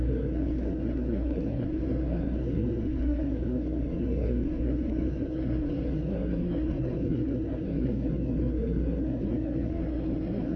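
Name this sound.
mini bike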